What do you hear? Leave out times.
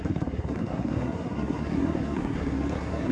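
Enduro motorcycle engine running hard and revving up and down with the throttle.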